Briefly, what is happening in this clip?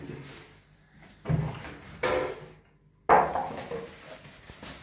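Plastic rubbish bags rustling and crinkling as they are handled, in irregular bouts with knocks and clatter of household items between them.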